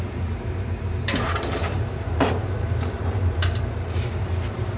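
Metal baking tray slid back onto an oven rack, with several sharp knocks and scrapes of metal on metal over a steady low hum.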